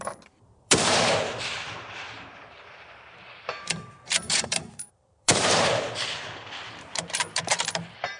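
Two shots from 6.5 Creedmoor bolt-action rifles, about four and a half seconds apart, each report rolling away over a couple of seconds. Short metallic clicks of a bolt being worked come before and after the shots.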